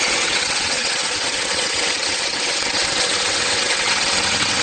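Two cordless impact drivers, a Kobalt XTR 24V and a Milwaukee M18 Fuel Gen 3, both on their high setting and hammering at full speed as they drive long 8-inch screws. They make a steady, loud rattle that keeps on unchanged.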